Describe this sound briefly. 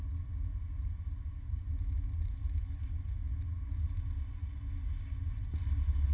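Car engine and tyre noise heard from inside the cabin while driving on a wet road: a steady low rumble.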